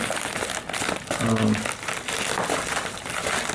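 Plastic bubble mailer crinkling and rustling as it is handled and slit open with a folding knife, with many small sharp crackles throughout.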